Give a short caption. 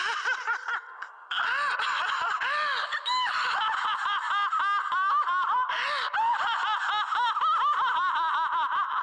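A man's evil, maniacal laugh, voice-acted for an anime villain.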